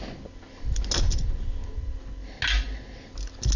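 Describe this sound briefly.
A football trading card pack being torn open, its wrapper crinkling as the cards are handled: a run of short, irregular tearing and rustling noises with scattered clicks.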